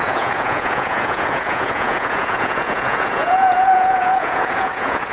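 Audience applauding steadily in a hall, with a single held call rising above the clapping about three and a half seconds in.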